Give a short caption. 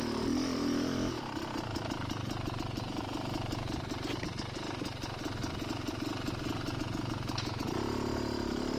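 Dirt bike engine being ridden over rough trail, its pitch rising and falling with the throttle through the first two-thirds.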